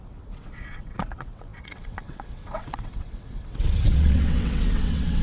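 The 2011 Toyota Camry Hybrid's 2.4 L four-cylinder petrol engine, heard at the tailpipe, starts cold about three and a half seconds in and settles straight into a steady idle. A few faint clicks come before it.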